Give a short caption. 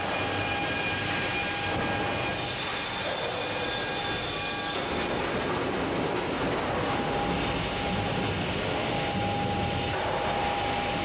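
Steady industrial din of a lumber planing, trimming and stacking line: chain transfer conveyors and rollers running, with a steady whine over the noise.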